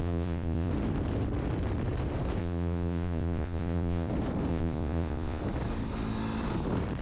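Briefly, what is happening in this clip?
Honda 300 cc single-cylinder dual-sport motorcycle ridden at speed: the engine runs under heavy wind rush on the microphone.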